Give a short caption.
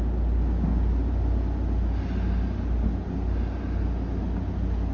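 Tokyu 8500 series electric train running on the subway line, heard from inside the car.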